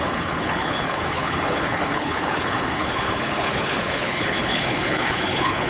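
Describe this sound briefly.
Busy city road traffic: buses and cars passing with engines running, with occasional horn toots and voices in the background.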